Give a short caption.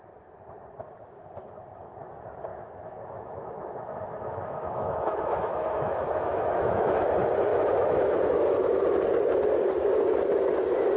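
Electric locomotive-hauled passenger train passing on the rails.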